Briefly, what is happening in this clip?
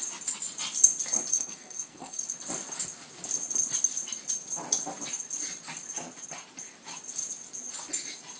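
Maltese and Sheltie puppies play-wrestling on a bed, with faint breathing and snuffling sounds and bedding rustling under them.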